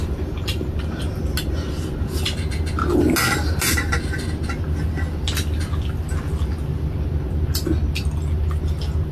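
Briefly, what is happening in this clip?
Small scattered clicks and taps of spoons on plates and bowls during a meal, over a steady low background hum.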